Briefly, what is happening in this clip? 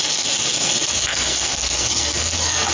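Sliced onions sizzling in hot oil in a kadai, with a few light clicks as the spatula stirs them against the pan.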